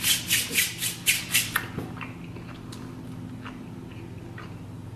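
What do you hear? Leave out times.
A sharp click and a knock as a paper milkshake cup is put down on the table.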